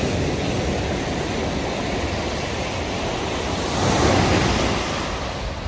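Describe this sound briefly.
Surf breaking on a sandy beach.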